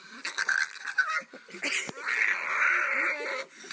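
Puppy squealing loudly in protest at having its nails clipped: short harsh squeals, then one long scream starting about two seconds in.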